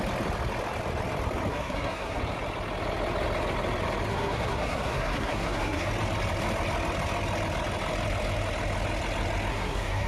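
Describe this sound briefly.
John Deere 4440 tractor's turbocharged six-cylinder diesel engine idling steadily.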